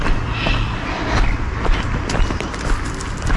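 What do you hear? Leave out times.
Footsteps on a forest track, a regular run of short crunching steps.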